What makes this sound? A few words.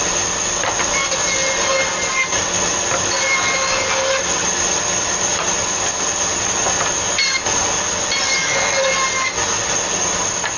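band saw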